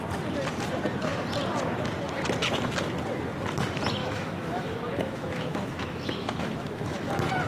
New York, NY, USA - Volleyball match in Evergreen Park, Queens
Sounds from a volleyball match in Evergreen Park, Queens.
United States